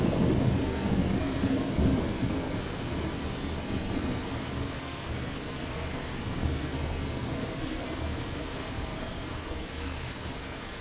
thunder noise 003
single thunder burst with light rain
field-recording, thunder